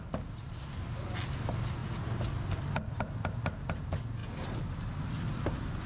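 Cleaver chopping meat on a wooden block in runs of quick, even strokes, several a second, pausing and starting again. Underneath is the low rumble of passing motorbike and road traffic.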